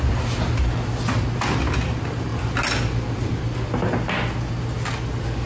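Small ceramic side-dish bowls set down one by one on a wooden table, each giving a short sharp knock, over a steady low hum.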